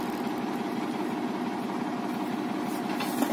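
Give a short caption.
Farm tractor's diesel engine idling steadily, with a few short knocks heard over it.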